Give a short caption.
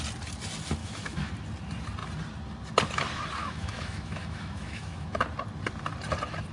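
Cardboard box of a smart charger being handled and opened, and the charger pulled out of its packaging: scattered knocks and clicks with handling rustle.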